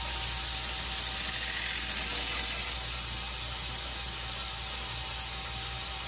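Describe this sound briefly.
A power grinder running steadily, grinding the steel rails of a chainsaw bar square. A steady whine sits under a rasp of metal that swells and fades as the bar is worked against it.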